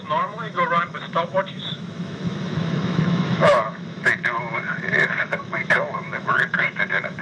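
Speech only: two men talking, a question followed by a reply, on a muffled old interview tape recording. A steady low hum and hiss run underneath.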